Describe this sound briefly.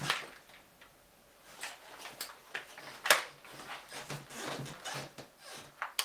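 Handling noise from an airsoft rifle and tactical vest with a PVC camera mount: irregular clicks, knocks and rustling as the rifle is raised, shouldered and moved, over a faint steady hum.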